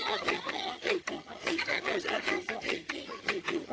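Several San voices calling, chattering and laughing over one another, with sharp claps about twice a second marking the dance pulse.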